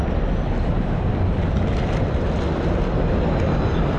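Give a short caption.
Busy city street: steady road traffic running past, with indistinct voices of passers-by mixed in.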